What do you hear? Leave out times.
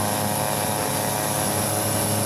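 Kubota B2601 compact tractor's three-cylinder diesel running hard, driving a PTO snowblower through deep snow.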